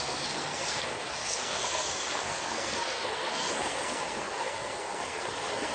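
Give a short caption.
Shallow creek water rushing and babbling steadily over stones close by.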